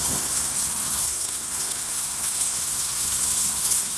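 Food sizzling as it cooks over heat, a steady hiss.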